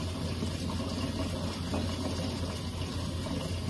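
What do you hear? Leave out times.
Kitchen faucet running a steady thin stream into the sink.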